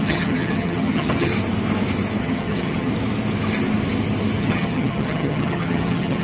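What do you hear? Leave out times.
Players calling and shouting across an outdoor football game, with occasional sharp ball kicks, over a steady low hum.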